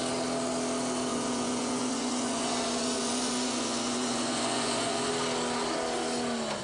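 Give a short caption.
Turbo diesel engine of a 1964 Unimog working hard at high revs as the truck climbs a steep, muddy slope.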